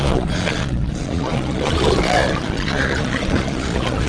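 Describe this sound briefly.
Steady low rumble of wind on the microphone, with a few faint irregular knocks from footsteps on a wooden dock as a hooked fish is walked along the railing.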